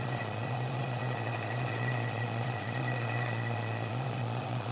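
Metal lathe running steadily while its cutting tool takes a light chamfer pass at a rifle barrel's muzzle crown, a constant low hum with a thin high tone that fades out near the end.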